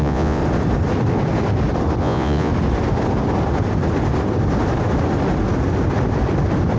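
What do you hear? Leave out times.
Steady wind and road noise from riding a moving scooter through traffic, the wind pressing on the microphone.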